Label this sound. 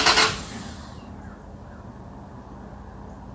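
truck starter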